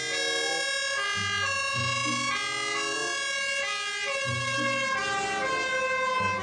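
German fire engine's two-tone siren wailing as the ladder truck drives by on an emergency run, its tones switching back and forth between pitches.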